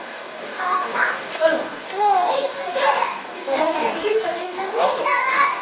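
Several children talking and exclaiming at once in high voices, starting about half a second in.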